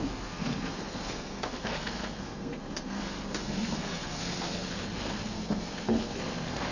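Disinfectant spray bottle squirting onto nitrile-gloved hands in a few short sprays, and the gloved hands rubbing together, with faint rustling of a protective coverall.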